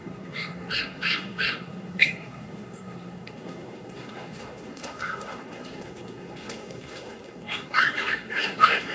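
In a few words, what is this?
water splashing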